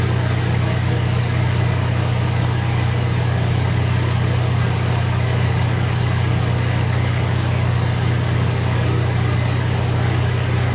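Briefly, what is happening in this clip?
Large 1250 kVA diesel generator set running steadily under a heavy electrical load of about 1000 kW, giving a constant low drone with no change in engine speed.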